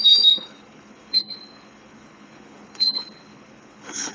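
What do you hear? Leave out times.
An iMAX B6 balance charger beeps as its push buttons are pressed while a two-cell lithium-ion charge is set up and started.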